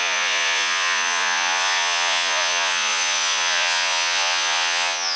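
Turbocharged diesel Chevrolet Silverado pickup pulling a sled at full throttle: dense engine and exhaust noise over a steady high turbo whistle. Near the end the whistle falls in pitch as the throttle is let off and the turbo spools down.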